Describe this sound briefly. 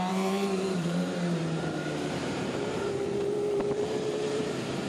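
Motorcycle engine heard from the rider's seat, pulling away and rising and falling in pitch again and again as it accelerates and shifts gear, over steady wind rush.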